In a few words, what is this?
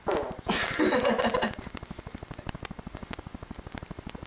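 laughter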